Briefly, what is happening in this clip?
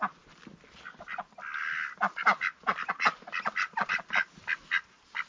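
A pair of mixed-breed Indian runner ducks quacking.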